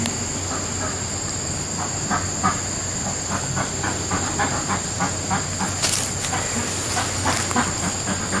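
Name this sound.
poultry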